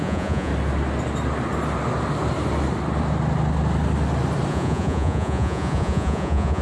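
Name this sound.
road traffic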